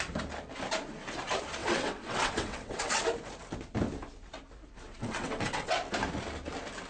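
Long latex modelling balloon squeaking and rubbing as it is twisted by hand into a balloon dog, in irregular squeaks with a short lull about four seconds in.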